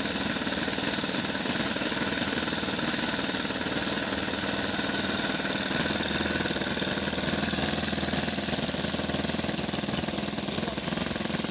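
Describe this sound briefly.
Hand-built model radial engine running steadily on a test stand, turning a wooden propeller, with a rapid, even firing rattle.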